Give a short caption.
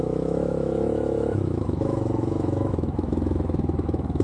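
Motorcycle engine running under way.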